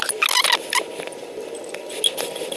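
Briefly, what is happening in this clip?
Handling noise from a stainless steel tumbler being seated in a metal vinyl edge trimmer and worked to trim its vinyl wrap.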